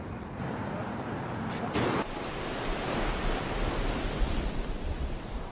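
Steady rushing noise of surf and wind at a beach, with a brief louder rush about two seconds in and a deep rumble through the second half.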